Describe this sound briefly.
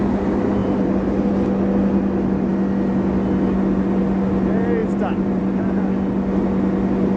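Tow boat's engine running steadily under load, holding an even pitch at constant pulling speed, over the rush of water and wind.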